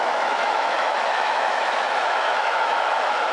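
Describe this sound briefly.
LMS Princess Coronation class steam locomotive 46233 'Duchess of Sutherland' and its coaches passing through at speed on the main line. The sound swells as the train approaches, stays loud as the coaches go by.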